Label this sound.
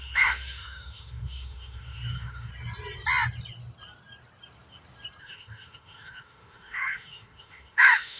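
crow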